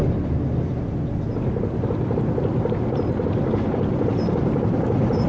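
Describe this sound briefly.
A few faint clicks.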